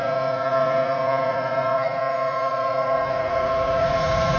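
CNC mill roughing aluminium with a Kennametal KOR 5 end mill: the cutter gives a loud, steady, multi-tone whine. A rushing hiss of coolant spray and flying chips and a low rumble come in near the end.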